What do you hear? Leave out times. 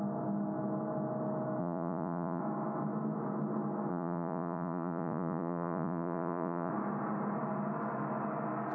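A large symphonic gong, about 60 inches across, keeps up a sustained, shimmering wash of many overlapping tones, deepest and strongest in its low hum. No single strike stands out.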